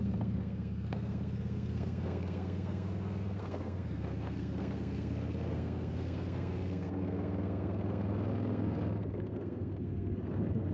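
Cruiser motorcycle engine running steadily under way, heard from the rider's seat, with wind buffeting the microphone.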